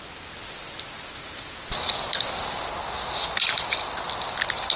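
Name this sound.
deer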